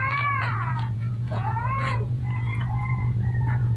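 Kitten meowing: a high, rising-and-falling meow about a second long, a shorter one about two seconds in, then fainter short calls. A steady low hum runs underneath.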